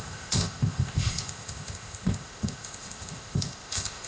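Computer keyboard keys being tapped in a short irregular run of clicks as a six-digit stock code is typed into trading software, over a steady low hum.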